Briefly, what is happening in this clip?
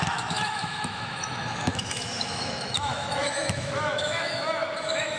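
Live game sound of basketball play in an indoor gymnasium: a basketball bouncing on the hardwood floor amid indistinct players' voices calling out.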